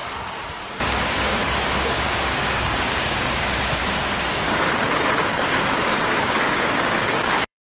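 Steady rain falling, heard in three takes. About a second in it becomes louder and fuller, and about four and a half seconds in its tone changes. It cuts off abruptly to silence near the end.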